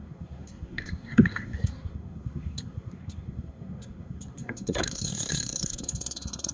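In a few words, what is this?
fishing reel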